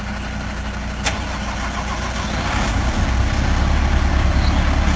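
Heavy tanker truck's engine running with a steady low drone, growing louder about halfway through as the truck is worked around the turn. One short sharp click about a second in.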